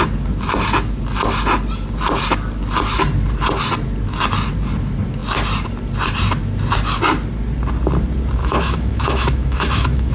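Kitchen knife finely chopping red chilli on a plastic chopping board: a steady run of sharp taps, about one and a half a second.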